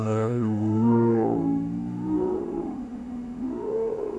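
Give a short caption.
A man's voice stretched into a deep, slowed-down drone, speech imitated in slow motion.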